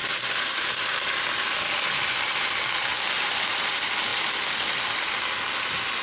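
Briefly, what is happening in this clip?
Chopped garlic and green pepper sizzling in hot oil in a wok as they are stirred, with occasional sharp clicks against the pan.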